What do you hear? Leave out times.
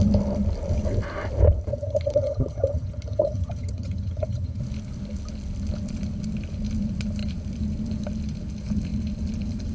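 Underwater sound picked up through an action camera's waterproof housing during a spearfishing dive: a steady muffled rumble of water moving past the housing.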